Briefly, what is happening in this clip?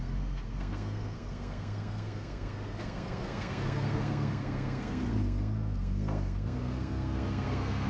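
Toyota LandCruiser 80 series engine running as the four-wheel drive is driven along a rutty dirt track, with steady road and body noise.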